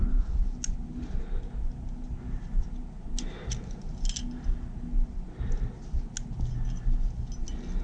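Metal climbing hardware clinking: a few sharp, separate clicks of carabiners and gear on a trad rack, over a low rumble of handling.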